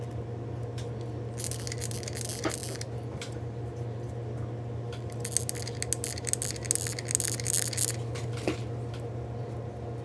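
Seashells and a barrette clip handled while hot-gluing: crackly clicking and rustling, once about two seconds in and again for a few seconds in the middle, over a steady low hum.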